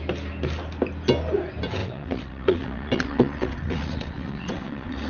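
Fingers mixing rice and curry on a steel plate, with wet squishing and a scatter of sharp clicks and taps as the hand scrapes the metal, over a steady low hum.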